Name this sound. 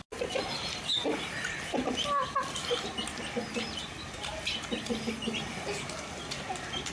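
chicken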